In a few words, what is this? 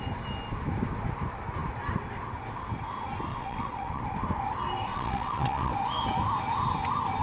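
siren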